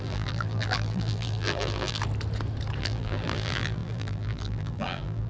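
A crappie lifted out of an ice-fishing hole and handled on the ice: irregular splashing, scraping and clicking, over a steady low hum.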